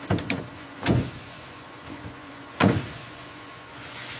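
Several sharp knocks of tools and metal parts being fitted on an aircraft engine assembly, the first two close together, over a steady low machinery hum. Near the end a rising whoosh swells up.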